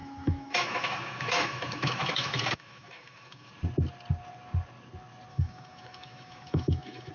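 Computer keyboard typing: a dense two-second stretch of clatter about half a second in, then scattered irregular taps and clicks.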